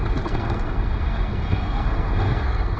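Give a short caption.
Ducati Scrambler L-twin motorcycle riding at speed, a steady rush of wind and engine noise.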